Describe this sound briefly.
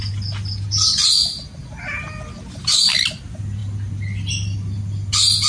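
Conures calling: a few short high chirps.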